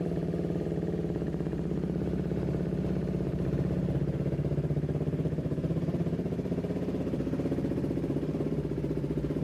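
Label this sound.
motorcycle engine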